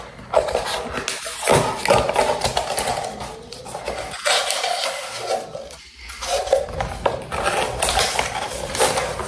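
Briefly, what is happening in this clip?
Packaging being handled and opened: irregular rustling with many small clicks and knocks.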